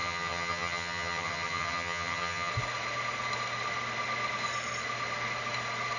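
Drill press running steadily with a whine, its quarter-inch bit cutting into a steel plate. A single short knock about two and a half seconds in.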